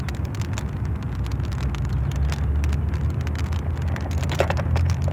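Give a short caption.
Steady low rumble of wind buffeting the microphone, with scattered small clicks and snaps of dry twigs being handled and laid onto a small smoking fire.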